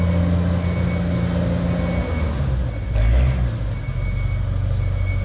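A heavy machine's engine runs steadily with a low hum, with faint intermittent high beeping above it. A single thump comes about three and a half seconds in.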